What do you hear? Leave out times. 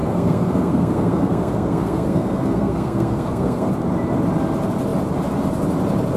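Route bus heard from inside its cabin while driving.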